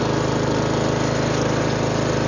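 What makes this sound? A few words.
riding mower engine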